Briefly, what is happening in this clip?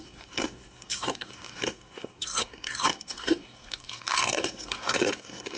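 Clear ice cube bitten and chewed.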